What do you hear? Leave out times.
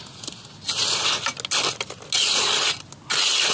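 A trowel scraping and rasping against a rough stone wall and loose gravel in short, irregular strokes.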